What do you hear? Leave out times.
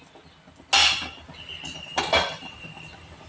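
Utensil clinks against a cooking pan.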